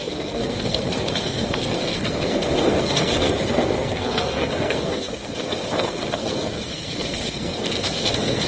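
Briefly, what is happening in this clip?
Mountain bike tyres rolling over dry fallen leaves and forest floor: a continuous rustle that swells and eases, with scattered clicks and rattles from the bike.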